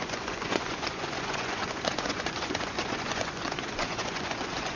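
Heavy rain falling on a tarp overhead: a steady wash of many small drop hits.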